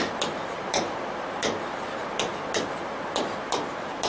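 Stylus tip tapping and clicking against the glass of an interactive display as handwriting is written: about eight faint, sharp, irregularly spaced clicks.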